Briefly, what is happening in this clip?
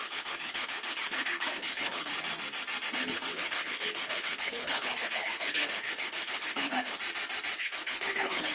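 Handheld spirit box radio sweeping through stations: a steady hiss of static with brief broken snatches of sound flickering through it.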